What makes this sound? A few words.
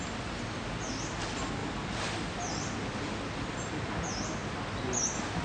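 bird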